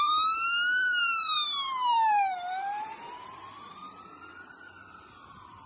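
Fire engine siren on a responding pumper, in a slow wail rising and falling about every three seconds. It is loud as the truck pulls out and passes, then drops away sharply as the truck drives off.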